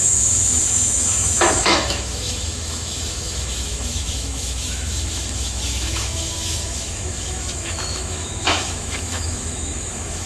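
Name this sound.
construction work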